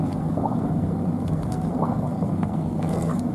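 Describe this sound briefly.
Steady low motor hum, with faint scattered clicks and ticks over it.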